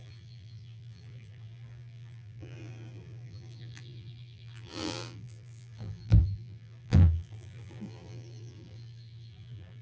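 A sleeping cat snoring faintly with a whistly sound, two breaths a few seconds apart, over a low steady hum. About six and seven seconds in come two sharp knocks a second apart, the loudest sounds, just after a short breathy rush.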